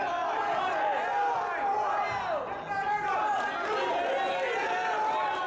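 Several voices shouting and calling over one another without a break, the way coaches and spectators yell from the side of a wrestling mat.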